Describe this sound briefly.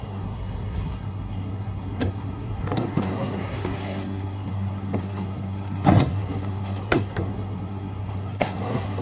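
Mack rear-loader garbage truck's diesel engine running at a steady speed with a low hum, while trash cans are banged against the McNeilus hopper and emptied, giving a series of scattered knocks and thuds.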